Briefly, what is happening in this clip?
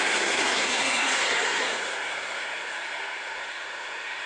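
ED4M suburban electric multiple unit passing close at speed.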